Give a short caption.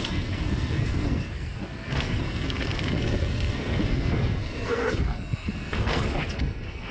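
Wind rumbling on the camera microphone as a mountain bike rolls fast down a dirt trail, with tyre noise on the dirt and a few short rattles and knocks from the bike over bumps.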